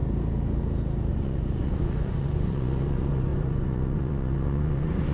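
Engine of a vehicle running at a steady speed, heard from on board while riding, a constant low hum with road and wind noise.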